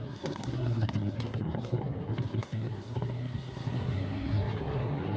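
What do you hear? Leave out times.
Motorcycle engine running steadily while riding through shallow muddy floodwater, with water splashing and rushing around the wheels.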